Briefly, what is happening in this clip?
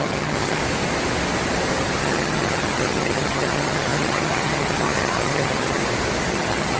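Water pouring steadily out of a tube waterslide's exit into the splash-down pool: a constant, even rush.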